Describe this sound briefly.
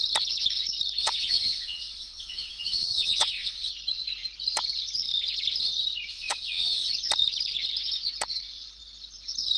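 Background chirping of birds, a dense high fluttering chorus that keeps on throughout.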